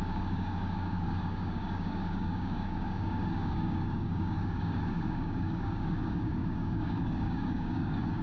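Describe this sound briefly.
Hornets-class race car engine running steadily at a nearly constant pitch, with little change in revs.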